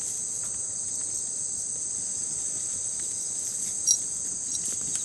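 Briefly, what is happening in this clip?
Steady, high-pitched chorus of insects chirring without a break. A few brief clusters of rustling clicks break in.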